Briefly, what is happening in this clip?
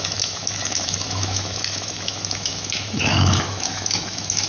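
Egg-coated potato fritters deep-frying in hot oil in an aluminium wok: a steady sizzle with dense crackling and popping, over a low hum.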